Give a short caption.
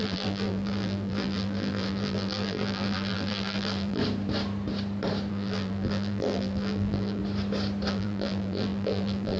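Freshly honed straight razor cutting stubble through shaving lather: a run of faint, quick rasping strokes with an occasional sharper click. A steady low hum runs underneath.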